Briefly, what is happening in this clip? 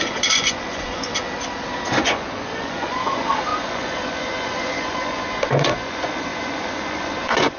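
Irregular clinks and knocks of small hard objects being handled, some ringing briefly, over a faint steady hum.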